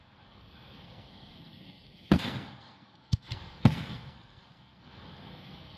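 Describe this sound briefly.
Aerial fireworks at close range.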